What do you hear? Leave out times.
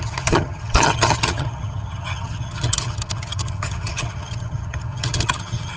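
Scattered clicks, taps and light scrapes from a foam RC airplane being handled and adjusted on a wooden bench, over a steady low rumble.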